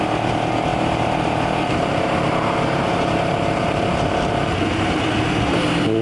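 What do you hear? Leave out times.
Honda CBR250RR's parallel-twin engine heard while riding. It runs at steady revs that shift to new levels a few times as gears change through the quickshifter.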